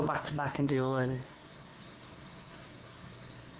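Steady electrical mains hum with a buzz of many evenly spaced overtones. A man's voice speaks briefly in the first second and a half.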